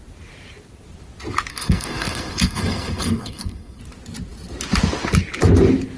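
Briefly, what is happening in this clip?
Sharp clicks and knocks with bits of rustling and clatter: a long-nosed utility lighter being clicked and kindling handled in a small steel wood stove's firebox as the fire is lit.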